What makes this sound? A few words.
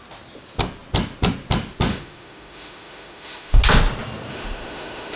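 baking pan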